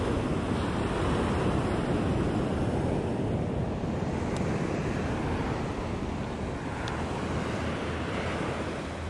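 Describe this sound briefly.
Ocean surf washing on a beach, a steady rush that swells and eases slowly, with wind buffeting the microphone.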